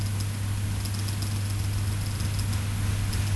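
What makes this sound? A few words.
electrical hum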